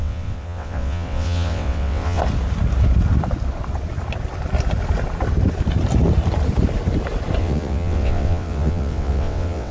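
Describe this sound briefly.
Wind rumbling and buffeting on the microphone.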